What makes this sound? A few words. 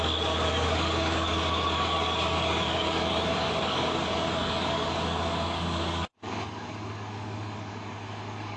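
truck engine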